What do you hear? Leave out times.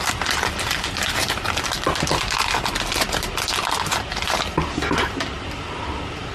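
Wrapper of a Prestige basketball card pack crinkling as it is torn open and the cards are pulled out, a dense run of fine crackles.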